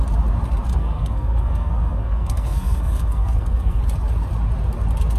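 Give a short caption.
Steady low rumble of road and engine noise inside a moving car's cabin, with a few faint crinkles of a paper sandwich wrapper.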